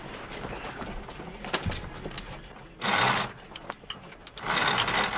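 Jib sheet winch on a Hunter 25 sailboat ratcheting in two spells, about three seconds in and again near the end, as the jib sheet is hauled in during a tack.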